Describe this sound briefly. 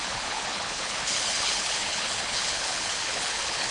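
Pancake batter frying in hot oil in a titanium frying pan over a wood-burning stove.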